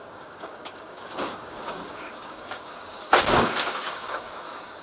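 Vehicle collision on a snowy road: a few light knocks, then a loud crashing impact about three seconds in as a snow-covered car is struck, with chunks of snow and ice flying and knocking against the windshield.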